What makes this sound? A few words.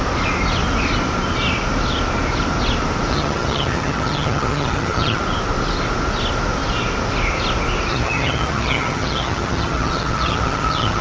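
outdoor ambience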